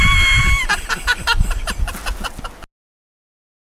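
An elderly man laughing: one long, high drawn-out note, then a quick run of cackling bursts. The sound cuts off abruptly about two and a half seconds in.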